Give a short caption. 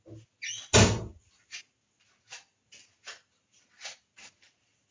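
Ghee melting in a hot stainless steel pan, crackling with scattered short pops.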